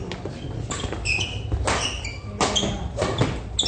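A fast badminton doubles rally: several sharp racket-on-shuttlecock hits, with athletic shoes squeaking briefly on the court floor between them.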